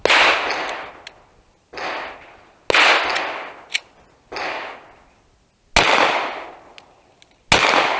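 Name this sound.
pistol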